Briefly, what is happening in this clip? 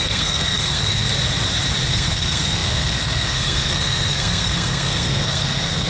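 Steady outdoor insect drone, a continuous high-pitched buzz, over a low rumble.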